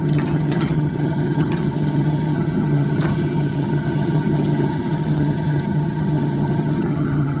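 Pellet grill running hot with a steady rumbling hum. A few light clicks of metal tongs on the grill grate.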